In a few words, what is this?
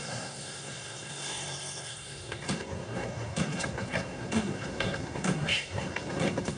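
hydraulic breaker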